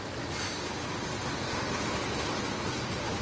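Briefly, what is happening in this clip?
Freight train cars rolling past on steel rails with a steady rumble.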